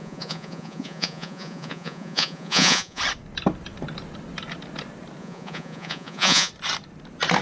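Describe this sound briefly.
A cordless power tool driving the forcing screw of a three-jaw bearing puller on a gearbox shaft, in several short bursts.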